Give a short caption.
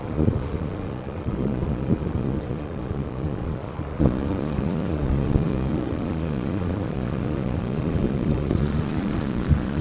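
Wind buffeting the microphone in irregular low rumbles, over a steady low droning hum.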